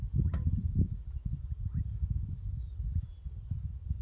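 An insect chirping in a high, evenly repeating pulse, over an irregular low rumbling.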